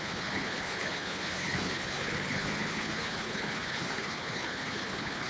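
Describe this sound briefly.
The Arve river in heavy flood: fast, muddy, churning water rushing in a loud, steady, unbroken wash of noise.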